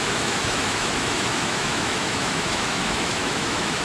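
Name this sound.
stream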